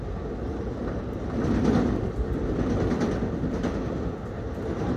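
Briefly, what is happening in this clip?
Inside a Bombardier MultiLevel coach running through a tunnel.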